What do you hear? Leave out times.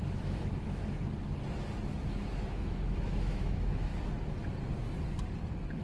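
Car driving, heard from inside the cabin: a steady low engine hum and road rumble.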